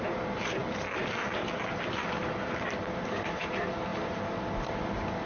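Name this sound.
dog movement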